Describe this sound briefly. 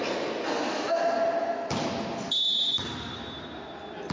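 Basketball being dribbled and bouncing on a wooden gym floor, with repeated sharp thuds and high squeaks of sneakers on the boards, echoing in a large hall.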